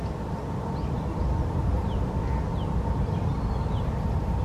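Outdoor wetland ambience: a steady low rumble, with a few faint, short, high chirps from small birds about once a second.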